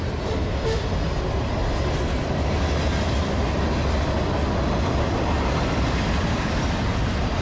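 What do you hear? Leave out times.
Freight train cars rolling past close by: a loud, steady rumble and clatter of steel wheels on the rails.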